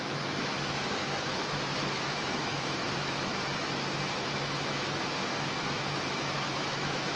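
Heidelberg Speedmaster SM 74 sheetfed offset printing press running: a steady mechanical hiss with a thin high whine and a low hum.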